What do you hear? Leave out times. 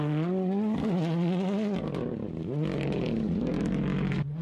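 Rally cars driven hard on a loose gravel stage, one after another. Their engines rise in pitch and drop back again and again as the drivers shift gears and lift off, with sharp clicks of gravel and tyre noise under the engine sound.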